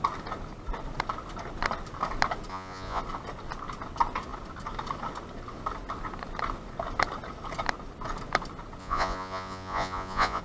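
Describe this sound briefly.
Horses' hooves clip-clopping at a walk on a rocky trail, a string of irregular sharp clicks.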